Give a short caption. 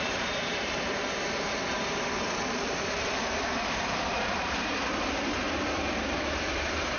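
Airbus A330-200's twin Rolls-Royce Trent 700 turbofans running at taxi power as the airliner rolls past, a steady jet whine and rush.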